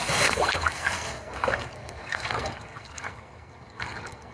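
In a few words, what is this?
fish splash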